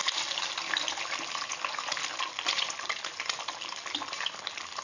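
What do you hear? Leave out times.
Egg frying in hot oil in a wok.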